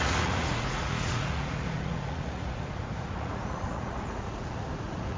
Soundscapes > Urban
VEHBy-Zh6 Road, car, motorcycle, bike pass by, highway, AM 070, in front of a restaurant at the junction between Manacapuru Novo Airão FILI URPRU
Veículos. Passando, atravessando estrada, perspectiva, AM-070 em frente ao entroncamento Novo Airão-Manacapuru. Veículos, carros, motos, motocicletas, caminhões, bicicletas. Gravado na AM-070, Amazonas, Amazônia, Brasil. Gravação parte da Sonoteca Uirapuru. Em stereo, gravado com Zoom H6. // Sonoteca Uirapuru Ao utilizar o arquivo, fazer referência à Sonoteca Uirapuru Autora: Beatriz Filizola Ano: 2025 Apoio: UFF, CNPq. -- Vehicles. Pass by, crossing road, perspective, recorded at the AM 070 highway, in front of a restaurant at the junction between Manacapuru and Novo Airão. Cars, trucks, motorcycles and bikes. Recorded at the road AM-070, Amazonas, Amazônia, Brazil. This recording is part of Sonoteca Uirapuru. Stereo, recorded with the Zoom H6. // Sonoteca Uirapuru When using this file, make sure to reference Sonoteca Uirapuru Author: Beatriz Filizola Year: 2025 This project is supported by UFF and CNPq.
brasil, highway, field-recording, pass-by, ambience, estrada, vehicle, soundscape, amazon, car, amazonia